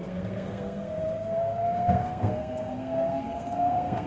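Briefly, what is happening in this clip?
521 series electric train pulling away from a station, heard from inside a motor car: the traction motors whine in several tones that climb steadily in pitch as the train gains speed. The running noise grows louder.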